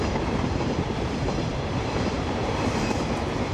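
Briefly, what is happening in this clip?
Freight train passing close by.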